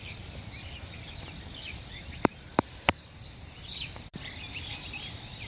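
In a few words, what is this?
outdoor ambience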